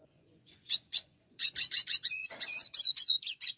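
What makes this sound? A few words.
songbird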